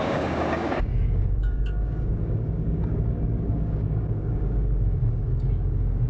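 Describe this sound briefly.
Loud, dense noise of a busy waste-transfer hall.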